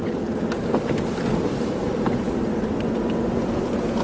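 Car driving on a snow-covered road, heard from inside the cabin: steady engine and road noise.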